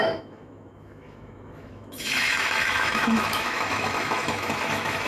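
A sharp clink right at the start, then about two seconds in a steady crackling sizzle starts abruptly: olive oil heating in a frying pan.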